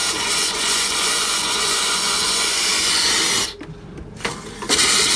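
Compressed air hissing out of an open RV water fixture as the water lines are blown out, pushing the last water from the plumbing. The hiss cuts off abruptly nearly three and a half seconds in and comes back about a second later.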